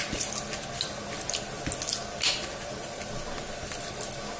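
Fingers rubbing a wet masala paste of chilli powder, turmeric, garlic and coconut oil onto raw fish steaks on a steel plate, giving a faint squelching with a few light clicks.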